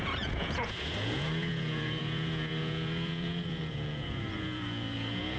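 Boat outboard motor revving up about half a second in, then running at a steady pitch that sags slightly and picks up again near the end, over wind and surf.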